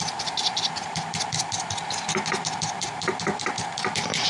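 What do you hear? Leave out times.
Paintbrush dabbing and scratching on paper: faint, rapid little taps.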